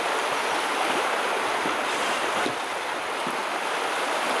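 Small stream rushing steadily over rocks in shallow rapids.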